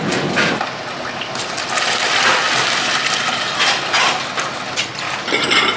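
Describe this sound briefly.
Kitchen clatter of metal pots and utensils, a run of short clinks and knocks, with splashing and pouring liquid.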